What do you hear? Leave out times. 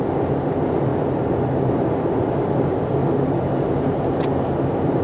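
Steady road and engine noise heard inside a car's cabin while cruising on the interstate at highway speed.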